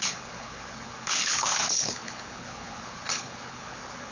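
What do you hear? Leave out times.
Plastic parts of a Hot Wheels Scorpion Takedown track set clicking and clattering as it is handled and played.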